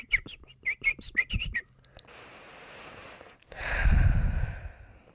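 A person imitating bird chirps with the mouth: a quick string of about a dozen short, high chirps over two seconds. A soft, steady hiss of breath follows, then a louder breathy rush of air about three and a half seconds in.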